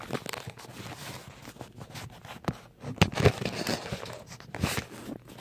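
Handling noise as a handgun and other objects are moved about on a wooden workbench: a few sharp clicks and knocks with rustling between.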